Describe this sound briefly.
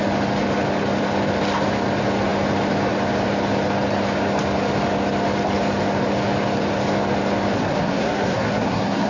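Steady mechanical hum under a faint sizzle, with a few light scrapes of a wooden spatula tossing flat rice noodles in a frying pan.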